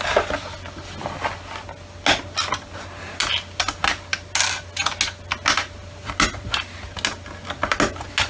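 Small plastic LEGO pieces being handled and pressed onto a LEGO baseplate: irregular sharp clicks and taps, the loudest about one and a half seconds in.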